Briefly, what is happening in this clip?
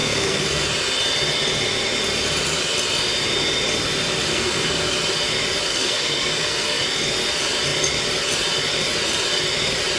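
Electric hand mixer running steadily at speed, its twin wire beaters whirring through cake batter as an egg is beaten into the creamed sugar.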